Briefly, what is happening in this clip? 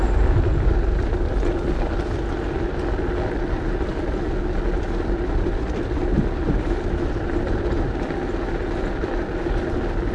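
Mountain bike rolling over cobblestones: a steady rattle and tyre noise from the rough paving.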